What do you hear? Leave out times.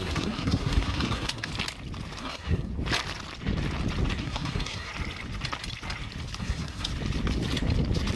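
Downhill mountain bike descending a rocky trail at speed: a continuous rattling clatter of tyres, frame and drivetrain over loose stones, with a steady low rumble underneath.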